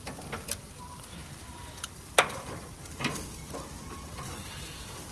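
Tomahawk steak sizzling steadily as it cooks, with scattered sharp pops and clicks. The loudest click comes about two and a half seconds in.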